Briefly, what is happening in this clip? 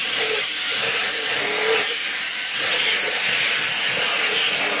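Steady hiss of a handheld cleaning gun worked over fabric car-seat upholstery, with small swells as it is pressed and moved.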